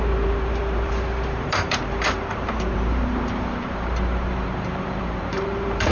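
Metal clicks of a glass entrance door's lock and handle as the door is opened, three sharp clicks about one and a half seconds in, over a steady low background hum. A louder knock near the end.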